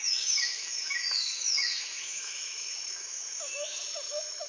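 Jungle ambience: birds calling over a steady insect hiss, with short repeated chirps and a few falling whistles, then a quick run of lower chirps near the end before it cuts off.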